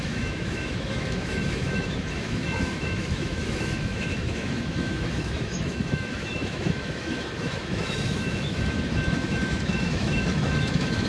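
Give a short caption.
BNSF coal train's hopper cars rolling past, a steady rumble of wheels on rail with clickety-clack, and a thin steady high tone running over it.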